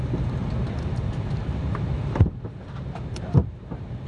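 Steady low rumble and hiss of an Embraer 190's cabin at the gate. Two sharp thumps come about two and three seconds in, and the hiss drops away between them.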